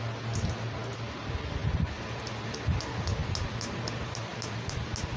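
Yellow plastic toy scissors from a doctor playset being snapped open and shut: a quick run of sharp plastic clicks, about four a second, starting about two and a half seconds in, with a few soft handling thumps.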